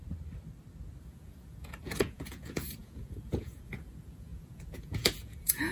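Pages and cover of a paperback picture book rustling and tapping as it is handled and flipped: a scattered series of short crisp rustles and clicks starting about one and a half seconds in, over a faint background hum.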